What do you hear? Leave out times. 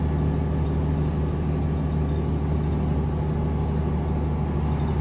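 Cummins ISM diesel engine of a New Flyer D60LFR articulated bus running steadily under way, heard from inside the bus.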